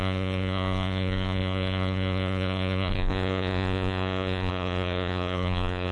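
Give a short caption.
HK-500GT electric RC helicopter spooling up, heard from a camera mounted on the airframe.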